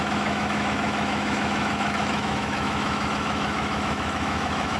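Cummins six-cylinder turbo diesel inboard engine in a speedboat, idling steadily without revving.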